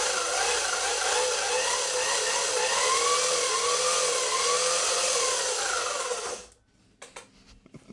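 A homemade scooter's 24 V 250 W electric motor running hard, with a whine that rises and falls over a loud hiss of drive noise. It cuts off abruptly about six and a half seconds in.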